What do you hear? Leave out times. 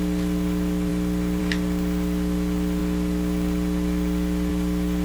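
Steady electrical mains hum, a low buzz made of several fixed tones with no change, as heard in a broadcast feed when the programme sound drops out.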